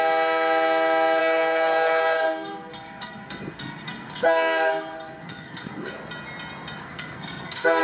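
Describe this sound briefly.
Union Pacific 5608's air horn blowing the grade-crossing signal as a chord of several notes: the tail of a long blast.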